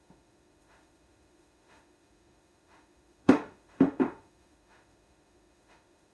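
Kitchenware knocking as a small white bowl is lifted and handled beside a mixing bowl: one sharp knock, then a quick pair about half a second later. Faint soft ticking about once a second runs underneath.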